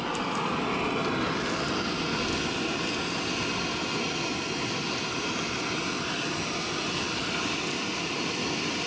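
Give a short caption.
Portable canister gas stove burner running steadily under a frying pan as abalone cooks in oil.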